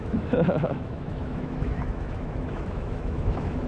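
Wind buffeting the microphone and sea water sloshing around a kayak, as a rough, uneven rush.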